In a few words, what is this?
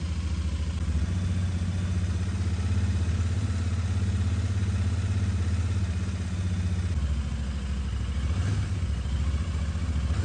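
motorcycle engine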